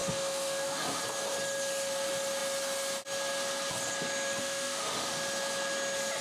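Shop vacuum running steadily with a constant whine, its hose sucking up dry leaves and debris from a boat's wooden floor. The sound breaks off for an instant twice.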